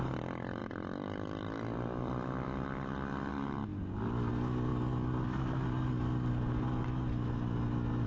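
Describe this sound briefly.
Sport quad (ATV) engine under way.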